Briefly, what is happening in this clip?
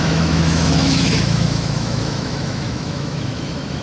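A motor vehicle passing on the road.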